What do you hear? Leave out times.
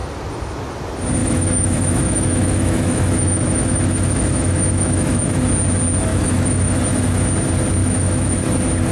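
Construction machinery engine running steadily with a constant low hum and a few steady higher tones.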